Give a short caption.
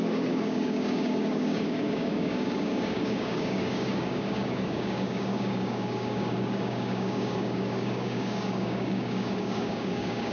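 Outboard engine of a Mercury 350-powered boat running under way, with water rushing along the hull and wind on the microphone.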